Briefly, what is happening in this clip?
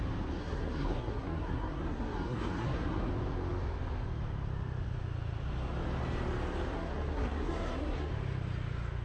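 Motorbike running along a road, its engine note rising and falling several times as it speeds up and eases off, over a steady rush of wind on the microphone and road noise.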